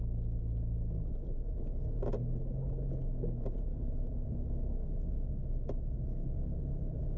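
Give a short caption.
Off-road 4x4's engine running at low revs over a rough trail.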